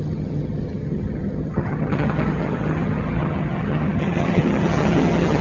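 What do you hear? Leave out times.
Atlantic surf breaking on a sandy beach.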